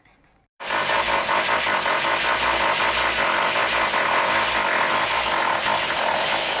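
Power drill boring into a room wall, running steadily after starting abruptly about a second in: drilling the holes for mounting a split-type air conditioner's indoor unit.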